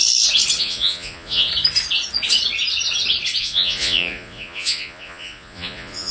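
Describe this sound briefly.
A flock of European goldfinches twittering and singing, with rapid, tinkling chirps that come in bouts separated by brief lulls.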